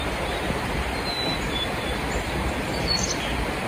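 Small songbirds giving a few short, high chirps, the clearest about three seconds in, over a steady faint background hiss.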